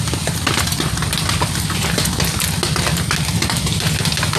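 Metal spoon clinking against the sides of an enamel mug as a drink is stirred: irregular ticks, a few a second, one louder clink near the middle.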